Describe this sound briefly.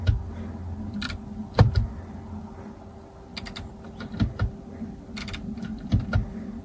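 Irregular clicks from the car's iDrive control knob being turned and pressed to scroll through the dashboard menus, over a faint steady hum.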